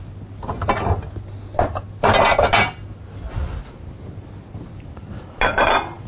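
White ceramic serving plate and other dishes clinking and clattering as the plate is taken up: a few separate clatters, loudest about two seconds in, with another near the end.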